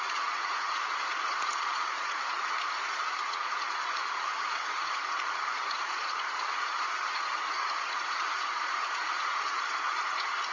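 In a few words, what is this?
hiss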